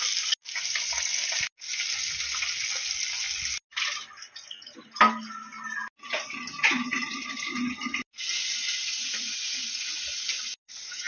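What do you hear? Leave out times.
Oil sizzling steadily as small masala-coated fish shallow-fry in a pan, broken off abruptly several times.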